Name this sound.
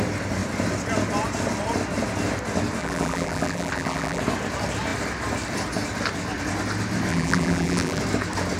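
car engine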